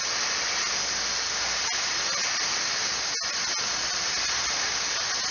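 Compressed air hissing steadily from an air hose, blowing sanding residue and leather particles off a freshly scuffed leather cue tip before it is glued on.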